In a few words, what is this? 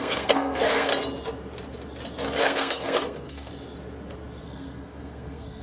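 metal clanking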